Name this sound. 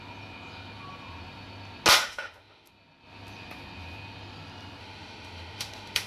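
airsoft gun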